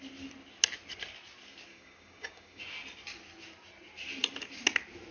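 Handling noise from a Canon PowerShot SX430 IS camera and its corded lens cap: a few sharp plastic clicks, a single one about a second in and a louder pair near the end, with light rustling between.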